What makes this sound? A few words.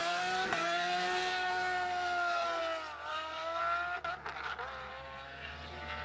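car engine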